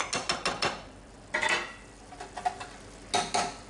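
A cooking utensil clicking and scraping against a frying pan as simmering cream sauce is spooned over hamburg steaks: a quick run of clicks in the first second, another short burst halfway, and two loud knocks near the end.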